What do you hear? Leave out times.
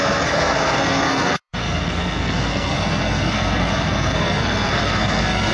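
Engine of a 4x4 pickup running as it drives up a dirt track and passes close by, under a steady rushing noise.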